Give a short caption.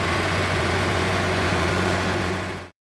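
Engine of a compact sidewalk rotary snow blower running steadily.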